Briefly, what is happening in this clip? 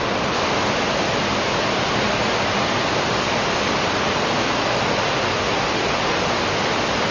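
Steady, even hiss of room tone with a faint low hum underneath.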